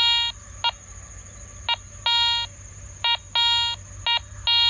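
Garrett ACE 300 metal detector beeping as its coil is swept back and forth over a buried target. It gives a short blip then a longer beep at one pitch, about once a second, a clear repeatable signal.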